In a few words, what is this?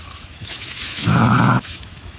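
human groan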